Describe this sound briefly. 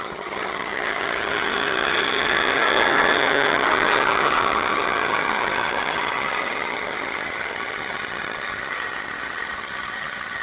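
1/10-scale RC crawler truck (a Traxxas TRX-4 Jeep Cherokee pickup) driving over a dirt trail.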